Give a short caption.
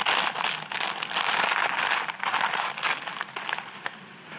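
Fresh spinach leaves crackling and sizzling in a hot stainless steel pan as they start to wilt.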